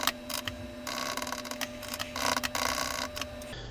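Computer keyboard keys pressed in a series of short clicks, some in quick runs, as a boot menu is stepped through with the keys.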